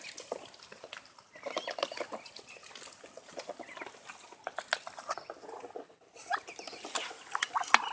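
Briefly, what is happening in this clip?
Muscovy ducks eating greedily from a metal pan of wet mash: a rapid, irregular clatter of bills pecking and dabbling against the pan.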